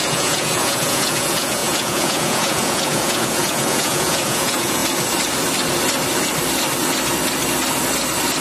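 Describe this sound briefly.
Automatic desiccant packing machine running at steady speed: an even, continuous mechanical clatter over a hiss.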